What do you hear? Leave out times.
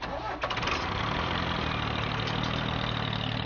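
A few sharp clicks.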